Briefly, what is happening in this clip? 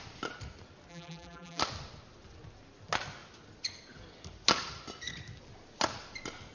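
Badminton rally.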